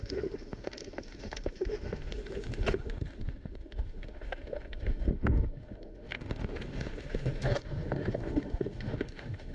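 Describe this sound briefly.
Seawater splashing and sloshing, with many irregular splashes.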